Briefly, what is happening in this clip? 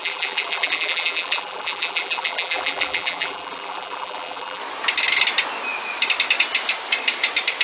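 BMX rear hub's ratchet clicking rapidly as the cranks are turned backwards by hand. The clicks come in several runs.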